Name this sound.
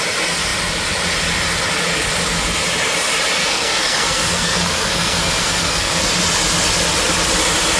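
steam locomotive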